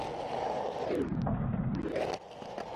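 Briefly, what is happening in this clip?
Skateboard wheels rolling over concrete in a steady roar, broken by sharp clacks of boards hitting the ground now and then.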